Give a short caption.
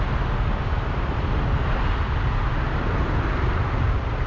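Steady road-traffic and vehicle noise with a continuous low rumble and no distinct events.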